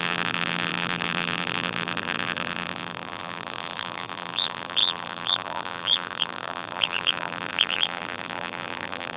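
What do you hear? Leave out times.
Mallard duckling peeping.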